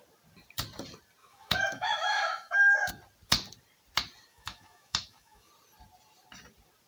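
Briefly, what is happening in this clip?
Knife clicking against a wooden chopping block as garlic cloves are cut into small cubes.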